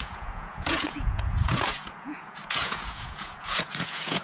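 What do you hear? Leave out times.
Snow shovels digging into deep snow: short crunching scrapes, about a dozen in irregular strokes, as snow is scooped out to clear a fire pit.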